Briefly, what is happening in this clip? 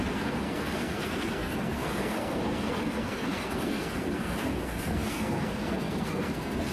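CSX mixed freight train of tank cars and hoppers rolling past, its wheels running steadily over the rails.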